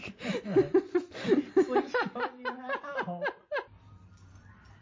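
Giggling laughter in a quick run of high-pitched 'ha' bursts, which stops short near the end.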